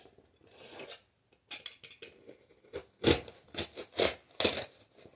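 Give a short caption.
Snap-off box cutter slicing through packing tape and cardboard on a shipping box.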